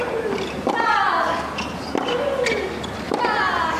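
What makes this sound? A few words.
tennis rally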